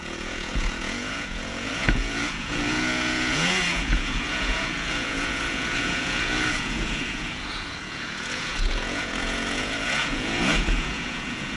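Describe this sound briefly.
Dirt bike engine heard from on board, revving up and falling back again and again as the rider works the throttle around a motocross track. A few sharp thumps cut through.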